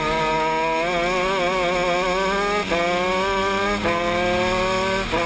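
Honda 125cc two-stroke shifter kart engine accelerating hard from a corner. Its pitch climbs through each gear and drops at three quick upshifts, about two and a half, four and five seconds in.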